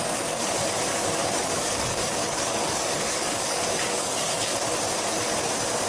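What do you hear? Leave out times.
Diced chicken breast and sliced onions sizzling in oil in a frying pan: a steady hiss with a few faint crackles.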